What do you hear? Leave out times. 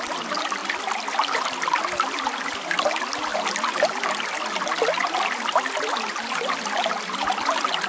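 Running water trickling and babbling steadily, like a small stream, with many small splashy ticks.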